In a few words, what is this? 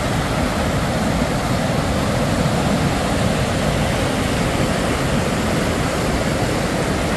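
stream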